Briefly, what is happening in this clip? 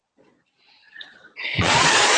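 Breath blown straight into a microphone.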